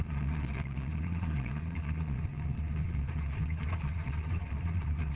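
Dirt-track race car engine heard from inside the cockpit, running steadily at low revs, with a slight drop in pitch about one and a half seconds in.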